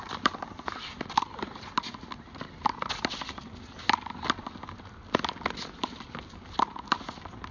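One-wall handball rally: the small rubber ball slapping against hands, the concrete wall and the court in quick succession, a sharp strike every half second to second, with the players' sneakers scuffing as they run.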